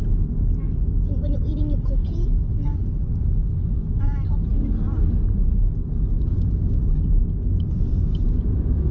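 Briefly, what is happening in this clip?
Steady low rumble of a car driving, heard from inside the cabin: engine and tyre noise on the road.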